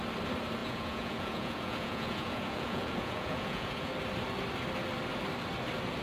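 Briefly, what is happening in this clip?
An intercity coach bus on the move: a steady engine and road rumble with faint whining tones running through it.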